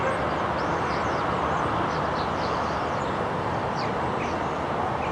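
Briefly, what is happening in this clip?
Distant jet airliner on the runway, an Embraer regional jet, heard as a steady hiss, with small birds chirping faintly now and then.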